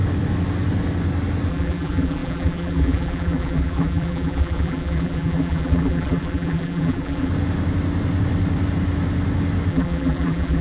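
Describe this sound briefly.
Cessna 172's piston engine and propeller droning steadily, heard from inside the cabin while on approach to land.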